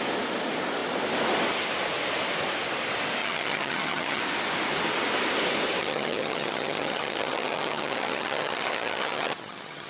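Sea surf breaking and washing over a pebble beach: a steady rushing noise that swells and ebbs. Near the end it cuts off suddenly to a quieter background hiss.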